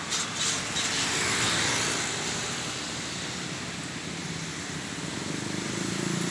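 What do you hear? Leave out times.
Heavy road traffic.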